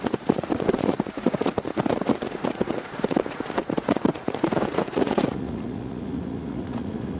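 Dense crackling noise full of sharp clicks, typical of air rushing past an open window of a moving van. About five and a half seconds in it cuts off suddenly to the steady low hum of engine and road noise inside the van's cabin.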